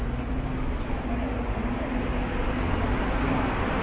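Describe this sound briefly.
Riding noise from an electric scooter moving along a city street: a rushing wind and rolling noise over a steady low hum, mixed with passing traffic.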